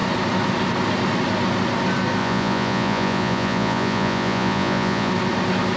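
Steady drone of a turntable-ladder fire engine's diesel engine running to power its raised ladder, with a faint steady tone above it.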